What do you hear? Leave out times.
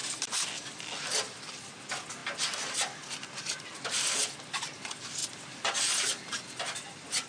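Body filler being spread onto a car body panel with a flat spreader: a run of short, irregular scraping strokes, with occasional clicks of the spreader against the panel and the mixing board.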